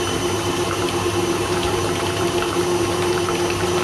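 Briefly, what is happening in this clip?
Electric stand mixer running at a steady speed with a motor whine, its beater working cake batter in a stainless steel bowl.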